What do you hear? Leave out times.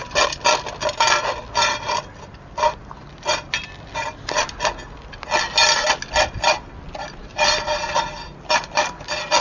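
A large black dog wolfing down dry kibble from a white enamel food bowl.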